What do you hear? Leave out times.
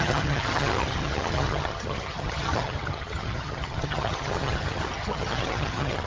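Steady wind with small waves washing at the reservoir shore.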